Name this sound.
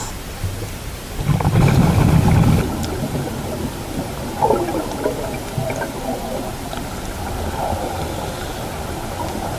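scuba bubbles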